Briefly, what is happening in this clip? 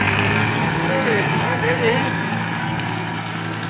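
Massey Ferguson 260 tractor's three-cylinder diesel engine running under load, working in deep mud.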